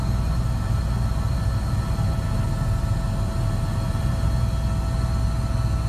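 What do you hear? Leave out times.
Helicopter heard from inside the cabin in flight: a steady low rotor and engine drone with a constant whine held over it.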